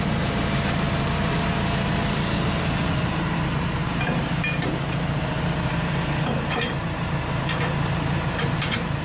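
Manitou MRT telehandler's diesel engine idling steadily, with a scatter of sharp metallic clinks as the locking lever and pin at the boom-head coupling are worked to lock the basket attachment on.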